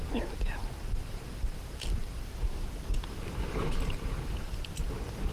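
Casting with a spinning rod and reel. Two sharp clicks about three seconds apart, the first the louder, fit the reel's bail being flipped open and snapped shut around the cast. A short soft swish falls between the clicks, over low handling rumble on the chest-mounted microphone.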